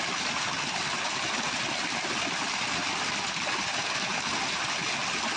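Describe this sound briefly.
Water gushing from a hose pipe and splashing into a shallow muddy pool as it fills, a steady, even rush of falling water.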